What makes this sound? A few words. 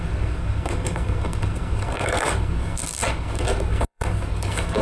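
plastic packaging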